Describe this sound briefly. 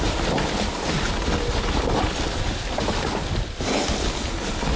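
Cube Stereo Hybrid electric mountain bike descending a rocky trail covered in dry leaves: tyres rolling and crunching over leaves and stones.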